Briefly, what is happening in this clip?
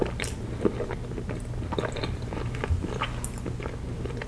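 Close-miked chewing of soft chocolate tiramisu cake and cream: a steady run of small wet mouth clicks and smacks.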